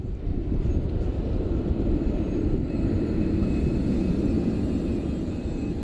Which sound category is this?
Sound effects > Vehicles